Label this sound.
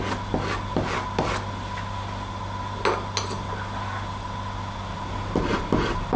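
pastel stick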